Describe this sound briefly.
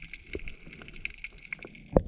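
Underwater sounds as a spearfisher handles speared snappers on the spear shaft.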